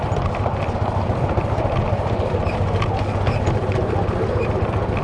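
A 7¼-inch gauge miniature steam locomotive running along the track, with a steady running noise and scattered clicks of the wheels on the rails.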